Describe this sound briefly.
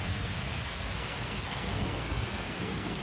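Thunderstorm: steady rain falling, with low rolls of thunder rumbling underneath.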